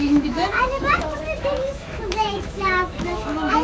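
Young children's voices chattering indistinctly, with no clear words and a few high-pitched bits of child speech.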